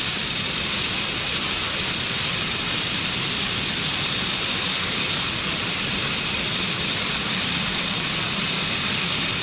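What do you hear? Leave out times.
Woodland Mills manual bandsaw mill running steadily under load, its engine and band blade cutting through a black walnut log, a loud even noise without a break.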